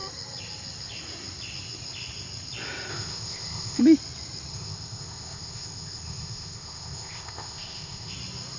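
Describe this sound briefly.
Steady chorus of insects, a continuous high buzz with a fast pulse.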